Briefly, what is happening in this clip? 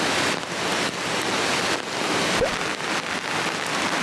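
Steady rain falling, a dense patter of drops.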